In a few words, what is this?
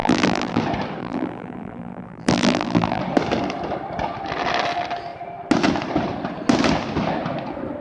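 fireworks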